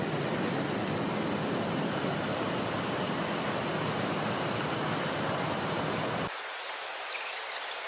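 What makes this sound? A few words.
stream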